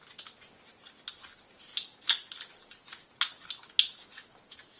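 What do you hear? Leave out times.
Irregular light clicks, taps and rustles of hands handling small plastic parts and wiring inside an RC truck's chassis.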